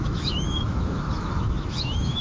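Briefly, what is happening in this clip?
Small songbirds singing.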